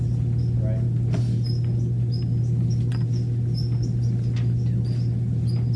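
Dry-erase marker squeaking on a whiteboard as it is written with: many short, high squeaks in quick strokes, with a few light taps, over a steady low hum.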